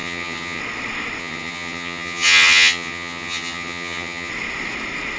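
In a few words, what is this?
blower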